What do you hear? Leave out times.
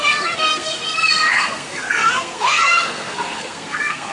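Young, high-pitched voices shouting and calling out on a football pitch, several shouts one after another, some long and drawn out.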